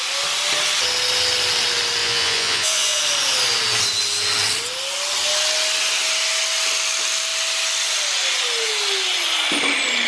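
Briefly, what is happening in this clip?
Angle grinder spinning up and cutting through steel threaded rod held in a vise, its motor note dropping under load.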